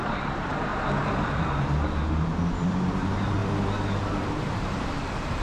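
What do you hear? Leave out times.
Busy city street ambience.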